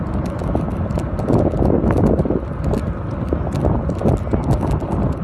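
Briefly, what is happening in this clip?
Wind buffeting the microphone of a camera carried on a moving bicycle, with road noise and scattered knocks and rattles from the bike.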